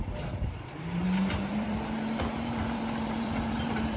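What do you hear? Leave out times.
McNeilus rear-loader garbage truck's diesel engine revving up and held at a raised speed to drive the hydraulics while the cart tipper lifts and dumps a recycling cart, with knocks and clatter from the cart and hopper.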